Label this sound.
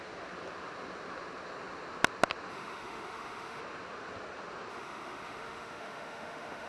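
stream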